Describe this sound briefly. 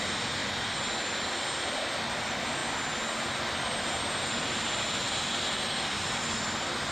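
Marine Corps VIP helicopter's turbine engines running with a steady high whine.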